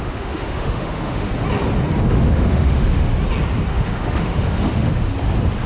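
Wind buffeting the microphone over sea swell sloshing and lapping against the rock of a sea cave as a kayak passes through, loudest about two seconds in.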